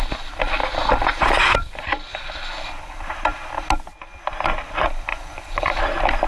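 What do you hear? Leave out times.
Wind rushing and buffeting over a selfie-stick camera's microphone in flight on a tandem paraglider, with a low rumble and many sharp pops and crackles from the gusts.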